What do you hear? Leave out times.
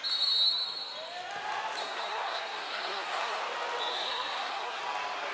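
Crowd voices and shouting in a basketball gym, with a basketball bouncing on the hardwood court.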